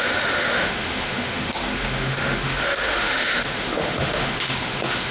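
Copper tube being pushed into a brass push-to-connect refrigerant coupling (Parker ZoomLock Push) by gloved hands: two brief scraping slides, then about six light clicks and taps, most of them about four to five seconds in.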